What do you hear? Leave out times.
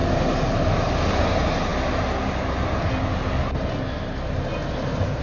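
A 4x4's engine running under load as the vehicle drives through deep snow.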